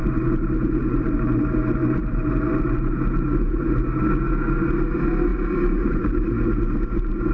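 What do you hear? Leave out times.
Motorcycle engine running at cruising speed, heard from the bike itself, its pitch stepping up and down several times as the throttle changes, over a steady rushing noise.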